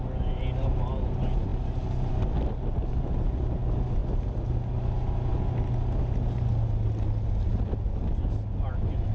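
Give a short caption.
Polaris Ranger XP 1000 Northstar UTV engine running while driving at low speed, heard from inside the closed cab as a loud, steady drone.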